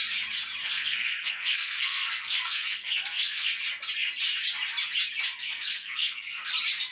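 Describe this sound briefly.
Budgerigars chattering and chirping in a dense, continuous stream of rapid high chirps.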